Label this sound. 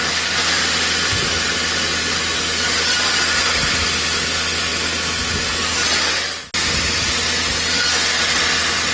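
band saw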